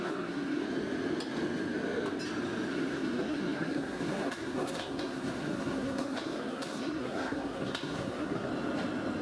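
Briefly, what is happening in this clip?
Steady roar of a commercial kitchen's wok range.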